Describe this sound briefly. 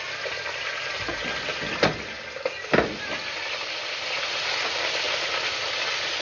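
Food sizzling as it fries in a pan, a steady hiss with a few sharp knocks and clinks of utensils scattered through it.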